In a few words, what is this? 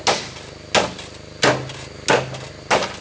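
hand tool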